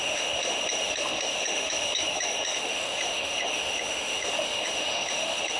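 Dusk wildlife chorus: a steady high-pitched drone with a quick series of short high pips, about four a second, loudest in the first three seconds and sparser after that.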